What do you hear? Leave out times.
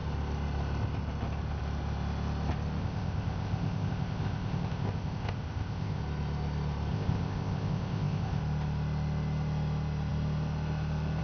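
Can-Am Commander 1000 XT's Rotax V-twin engine running under load while the side-by-side pushes snow with its plow.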